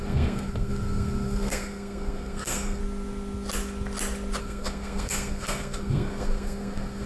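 Small scissors snipping medium-density foam as a toe-separator device is trimmed: a handful of sharp, irregularly spaced clicks of the blades closing, over a steady low hum.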